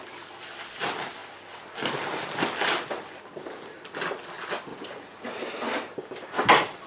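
Christmas wrapping paper being torn and crumpled by hand as a present is unwrapped: irregular rustling, ripping strokes, the loudest near the end.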